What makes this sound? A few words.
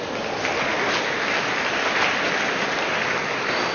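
crowd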